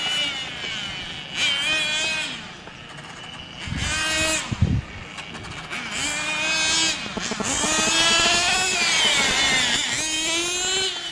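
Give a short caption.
Radio-controlled model racing motorcycle's small motor revving up and down.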